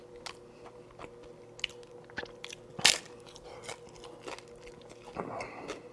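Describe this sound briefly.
Hard-shell corn taco shells being bitten and chewed close up.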